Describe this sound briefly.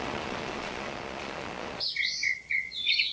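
Steady water noise.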